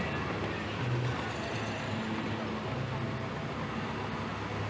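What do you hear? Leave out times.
A 7¼-inch gauge miniature railway train running, heard from a carriage it is hauling. There is a steady rumble of wheels on rail.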